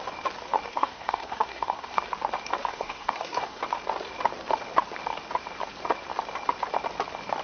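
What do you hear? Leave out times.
Horse hooves clip-clopping steadily, many quick hoof strikes overlapping.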